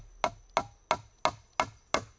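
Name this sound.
hammer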